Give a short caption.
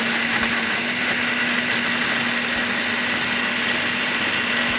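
Countertop electric blender running steadily at one speed, puréeing a wet mix of boiled onions and yogurt. The motor hum holds an even pitch.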